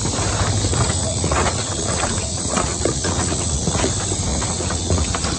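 Steady high-pitched insect drone with scattered soft irregular clicks and rustles.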